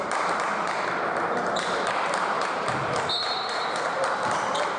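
Basketball game in a gym: a steady crowd murmur with a ball bouncing on the court and a brief high squeak about three seconds in.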